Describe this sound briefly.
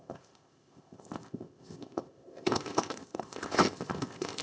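The plastic wheel of a child's pedal tractor rolling over a rubbery squishy frog toy on gritty concrete, with grit crackling and crunching under the tyre.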